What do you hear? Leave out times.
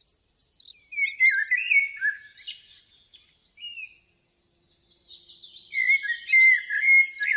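Bali myna (Bali starling) calling.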